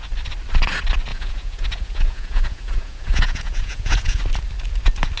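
Running footsteps of two runners on pavement, a run of repeated short footfalls, over a steady low rumble of wind and handling on an action camera's microphone.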